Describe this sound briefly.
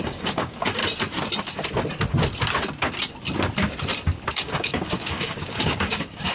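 A gaff and a freshly landed halibut knocking and slapping against an aluminium boat and a fish box.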